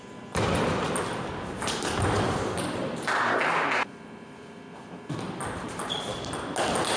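A table tennis ball clicking off the table and the rubber-faced bats as a point is served and a rally begins in the second half. Earlier there are two loud bursts of noise from the hall, the first about half a second in and the second around three and a half seconds in.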